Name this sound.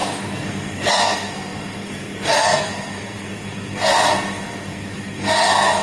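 tortoise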